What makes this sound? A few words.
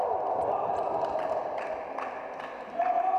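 softball bat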